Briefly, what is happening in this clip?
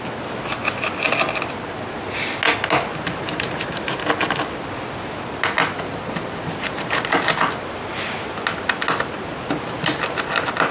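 Irregular small clicks and light taps of hands working inside an opened VIZIO CT15 laptop: plastic and metal parts being handled and unclipped.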